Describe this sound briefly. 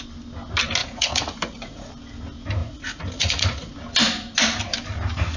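Torque wrench clicking as connecting-rod bolts are tightened to the 80 Nm stage.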